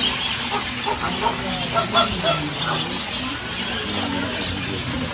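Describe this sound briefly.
Flamingos honking.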